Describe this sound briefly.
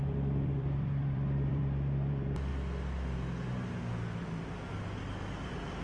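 Diesel engine of a semi truck idling, with a run of light clicks and rattles.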